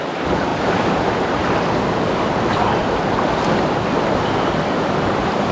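Shallow creek water running steadily over stones, with some wind rumble on the microphone.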